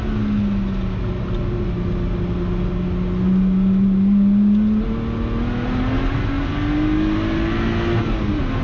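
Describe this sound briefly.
Supercharged V6 of a Lotus Exige 350 Sport heard from inside the cabin, driven hard on track.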